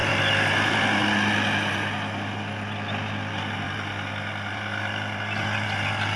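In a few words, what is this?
tractor engine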